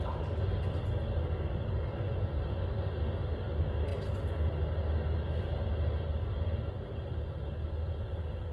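A loud, steady low rumble with a hiss over it, dropping slightly in level about six and a half seconds in.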